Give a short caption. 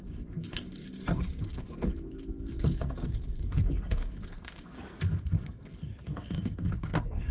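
Small fishing boat's engine running steadily at idle, with irregular clicks, knocks and rattles of rod, reel and tackle as mackerel on a string of feathers are reeled in and brought aboard.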